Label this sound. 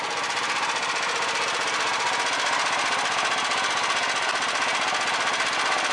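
diesel engine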